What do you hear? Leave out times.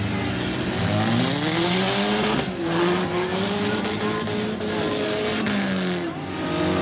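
Several demolition-derby cars' engines revving over one another, their pitch rising and falling again and again.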